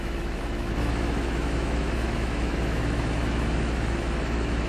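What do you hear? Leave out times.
Steady drone of propeller aircraft engines.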